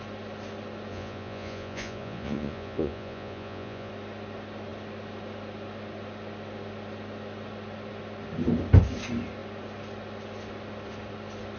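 Fume extractor's 120 mm, 230-volt mains fan running with a steady hum and airflow hiss. A few light knocks come about one and a half to two and a half seconds in, and a louder clatter of thumps comes about eight and a half seconds in.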